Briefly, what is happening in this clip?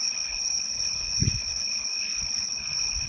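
Insects singing steadily at two unbroken high pitches.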